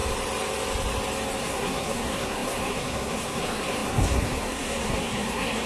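A steady mechanical hum holding several fixed tones, with a few low thumps: one near the start, one about a second in, and the loudest just after four seconds.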